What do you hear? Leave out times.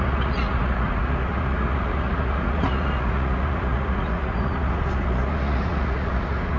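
Steady low rumble and hum of the approaching ferry Mecklenburg-Vorpommern carrying across the harbour water.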